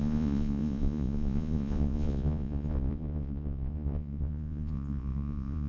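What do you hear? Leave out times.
Turbocharged Mazda Miata's four-cylinder engine running hard on track.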